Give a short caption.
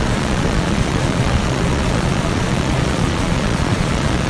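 Iguazu Falls waterfall: a loud, steady, unbroken rush of heavy falling water.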